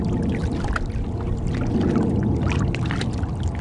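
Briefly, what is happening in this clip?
Small waves lapping and trickling among shoreline rocks, with many small splashes.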